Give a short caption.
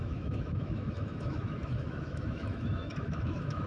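Low, steady rumble of a container ship's engine as it passes under way.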